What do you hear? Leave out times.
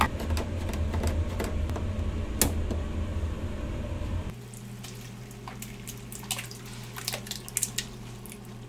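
Hand can opener clicking as it is cranked around the rim of a large tin can, over a loud low rumble.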